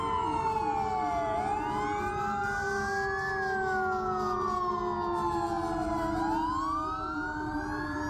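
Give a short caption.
Fire truck sirens wailing together, several at once overlapping.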